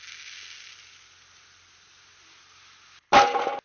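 Dry split lentils (toor dal) pouring in a steady hiss into a clay pot, which stops suddenly after about three seconds. Near the end comes a sudden loud clatter with a short metallic ring.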